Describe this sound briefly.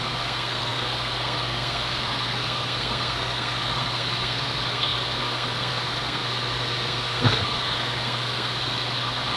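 Steady hiss with a low hum from the recording's own noise floor.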